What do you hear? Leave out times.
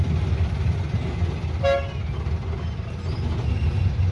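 A steady low droning hum, like a nearby motor running.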